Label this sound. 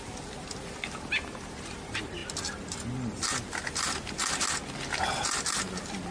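clicks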